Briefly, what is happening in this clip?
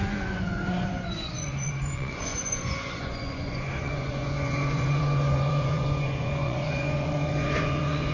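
Garbage truck's diesel engine pulling forward.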